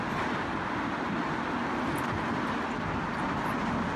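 Steady outdoor city background noise, a hum of distant traffic with no distinct events standing out.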